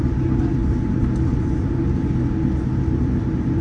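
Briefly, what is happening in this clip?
Cabin noise of a Boeing 787-9 taxiing: a steady low hum and rumble from the GE GEnx-1B engines at idle and the rolling aircraft.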